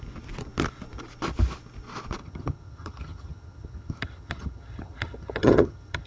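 Trading cards being handled on a tabletop: cards sliding, flicking and tapping, with scattered small clicks and rustles. There is a louder rustle about five and a half seconds in, and a sharp tap at the very end.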